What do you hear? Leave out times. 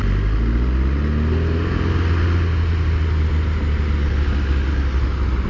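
BMW S1000R's inline-four engine heard from the rider's seat.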